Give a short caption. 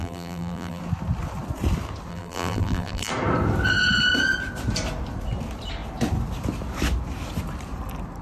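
A puppy chewing a small scrap it has picked up, with faint, irregular clicks and knocks of its jaws.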